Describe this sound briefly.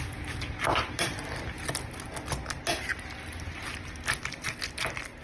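A spoon stirring a wet mixture of minced beef, chopped prawns and raw egg in a bowl, with irregular clicks as the spoon knocks against the bowl.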